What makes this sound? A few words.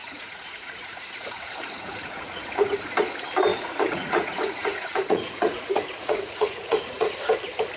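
knocking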